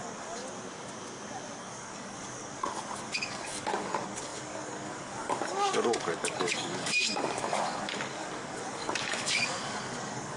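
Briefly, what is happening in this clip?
Tennis rally on a hard court.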